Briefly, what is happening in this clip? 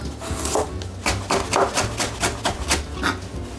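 Chef's knife julienning a carrot on a wooden cutting board: sharp knocks of the blade hitting the board, two spaced strokes.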